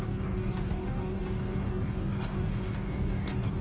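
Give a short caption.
Steady low drone of a heavy truck's engine and winch pulling a disabled fire pumper up onto a wooden trailer deck, with scattered light clicks and creaks.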